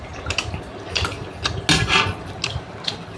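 Close-miked eating sounds: scattered lip smacks and mouth clicks as a man chews chicken rendang and rice eaten by hand, with one louder smack about one and a half seconds in.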